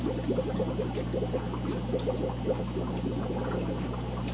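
Aquarium water bubbling and gurgling steadily, a dense run of tiny pops, over a low steady hum.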